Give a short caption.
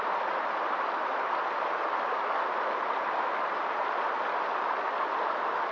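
Small rocky stream running over stones and little cascades: a steady, even water noise.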